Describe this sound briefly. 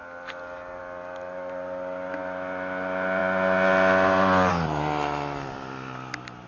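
Yamaha Sniper 150's single-cylinder four-stroke engine under hard acceleration as the motorcycle passes close by.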